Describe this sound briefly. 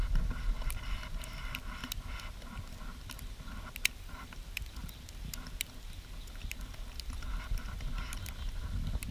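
Storm wind buffeting the microphone as a low rumble, with scattered light ticks and clicks over it.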